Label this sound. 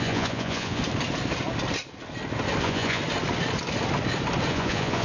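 machinery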